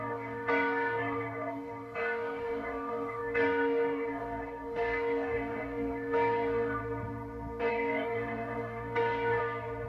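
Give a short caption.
A large swinging church bell of over 3000 kg and 176 cm across, with a strike note of B-flat, rung alone as the festive pre-ringing that announces a feast day.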